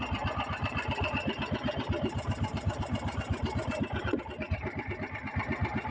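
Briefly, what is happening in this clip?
Small fishing boat's engine running steadily, with a fast, even firing beat.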